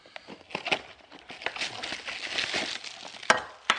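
Cardboard box being opened and a metal lighter in a clear plastic bag pulled out and handled, with plastic crinkling and cardboard scraping, and a sharp knock about three and a half seconds in.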